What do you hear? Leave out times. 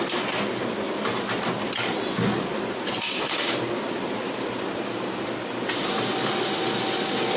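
Sharp plastic clicks and knocks from the Canon LBP6000 laser printer as its top cover is opened.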